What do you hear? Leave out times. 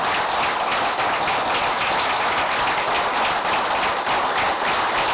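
A room full of people applauding loudly and steadily, a long round of applause.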